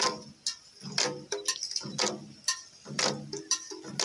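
Garo long barrel drums (dama) beaten by hand in a steady dance rhythm: a strong, deep stroke about once a second with lighter strokes in between.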